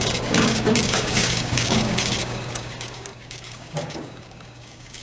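A jumble of clicks, clinks and noisy clatter over a steady low hum, fading away over the last few seconds.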